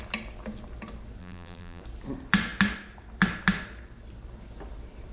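Wooden spatula stirring beef and vegetables in a simmering enamelled cast iron pot: wet squishing with small ticks, and four sharper knocks of the spatula against the pot from about two to three and a half seconds in.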